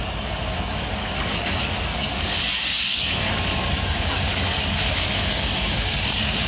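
Diesel locomotives rumbling steadily in a rail yard, with a loud burst of hissing about two and a half seconds in.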